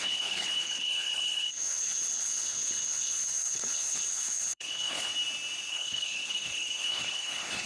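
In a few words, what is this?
digging stick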